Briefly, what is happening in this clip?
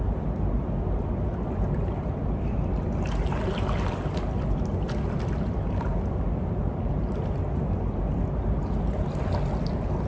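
Pool water sloshing and splashing as a person wades sideways through chest-deep water, kicking back, over a steady low hum.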